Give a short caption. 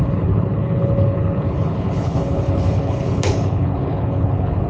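Steady low drone of a ship's engines heard from inside the passenger cabin, with a few held tones in the hum and occasional short knocks and clicks.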